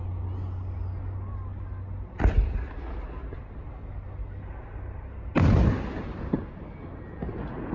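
Fireworks shells bursting: two sharp booms about three seconds apart, each trailing off in a short echo, with a smaller crack just after the second.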